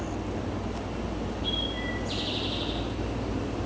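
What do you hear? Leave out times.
Steady low noise of distant highway traffic.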